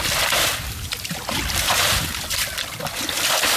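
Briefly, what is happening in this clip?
Shallow muddy water sloshing and splashing as a person wades and works his hands through it, in several uneven bursts.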